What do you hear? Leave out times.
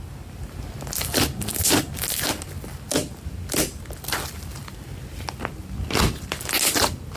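Hands squeezing and kneading a lump of glossy slime, giving runs of sharp, wet squelching pops and crackles.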